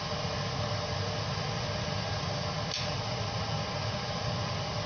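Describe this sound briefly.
Steady mechanical whir and hum of kitchen appliance noise, with a covered pan of spice masala cooking on the hob beneath it; a few faint clicks.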